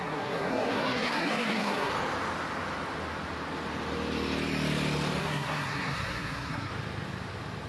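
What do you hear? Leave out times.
Motor vehicles passing on a road, each one swelling and fading.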